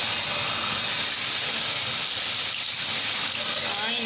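Steady rush of running water.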